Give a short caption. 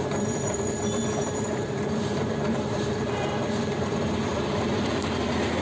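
Paint tinting machine running: a steady motor hum with a few constant tones.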